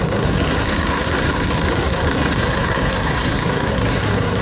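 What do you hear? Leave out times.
Portable gasoline generator running steadily at constant speed, giving an even engine drone with a hum of several steady tones.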